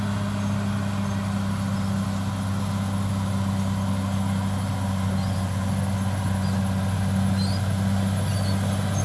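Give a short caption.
Caterpillar D6R XL bulldozer's diesel engine running steadily with a thin high whine as the dozer pushes earth and rock with its blade.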